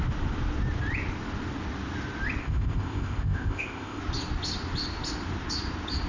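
Alexandrine parakeets chirping: four short rising chirps, about one a second, then a quick run of sharper, higher-pitched chirps in the second half, over a low background rumble.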